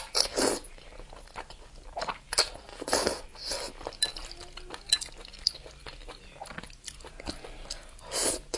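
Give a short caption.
Close-miked eating: thick saucy noodles slurped and chewed, with irregular crunchy bites and wet mouth clicks, and a few longer slurps spread through.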